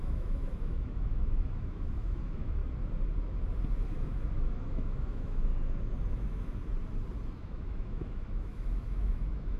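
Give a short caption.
Steady outdoor background rumble, heaviest at the low end.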